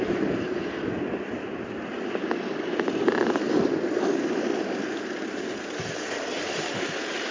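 Steady rushing noise of a downhill racer's skis running over hard, icy snow at high speed, with a few faint clicks.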